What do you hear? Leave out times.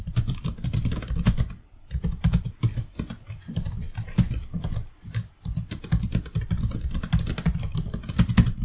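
Rapid, continuous typing on a computer keyboard, the keystrokes coming in dense irregular runs with a few short pauses.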